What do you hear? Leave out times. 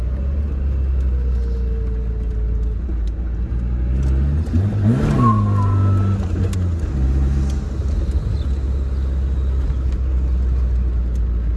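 Tofaş Doğan SLX's four-cylinder engine heard from inside the cabin while driving, revs rising and dropping several times early on the drive and steadying to a low drone.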